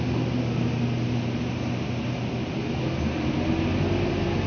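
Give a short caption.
Scania K230UB single-deck bus heard from inside the passenger cabin while driving: its five-cylinder diesel engine and drivetrain give a steady low hum.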